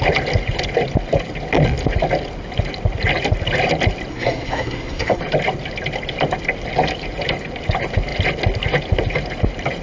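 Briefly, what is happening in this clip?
Water splashing and gurgling around a racing canoe as it is paddled, with a steady wash along the hull and irregular sharper splashes and knocks.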